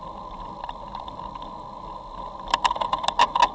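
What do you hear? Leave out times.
Steady rush of wind and wet-road tyre noise picked up by a camera mounted on a road bike in motion.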